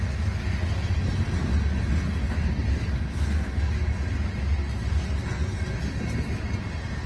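Freight cars of a Union Pacific manifest train rolling past, their wheels on the rails making a steady, deep rumble with faint clicks.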